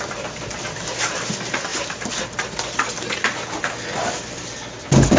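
A dog panting and moving about, with scattered small clicks and one sharp knock just before the end.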